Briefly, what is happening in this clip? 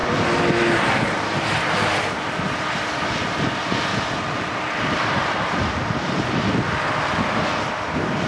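Diesel engine of a rail-mounted crane running steadily, a continuous mechanical drone.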